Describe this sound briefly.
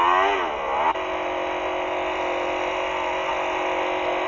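Toyan FS-L200A twin-cylinder four-stroke model engine running and being blipped on the throttle.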